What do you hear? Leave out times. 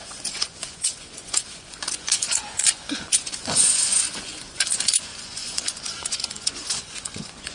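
Via ferrata climbing gear clinking: carabiners and lanyards knocking against the steel safety cable and iron rungs, in scattered sharp metallic clicks with a few louder ones.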